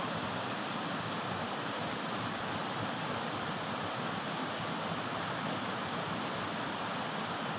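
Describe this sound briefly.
Whitewater of a small stream cascade pouring over rocks.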